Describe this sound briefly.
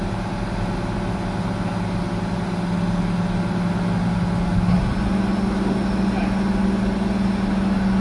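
Diesel engine of a 150-tonne Grove mobile crane running steadily during a lift, its speed shifting up and down in steps several times as the load is set down.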